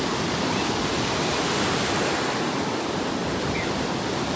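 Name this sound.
ocean waves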